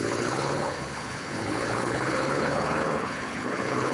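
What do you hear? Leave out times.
Exhaust of a Subaru GC8 Impreza with a 22B engine swap, its flat-four heard from a car driving alongside.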